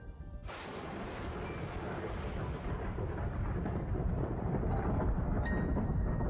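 Thunder: a sudden crack about half a second in, then a long rolling rumble that grows louder.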